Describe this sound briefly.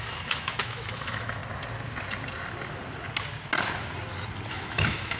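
Stunt scooter wheels rolling over concrete, with a few sharp clacks and a heavier clatter as the scooter strikes the ground during tricks.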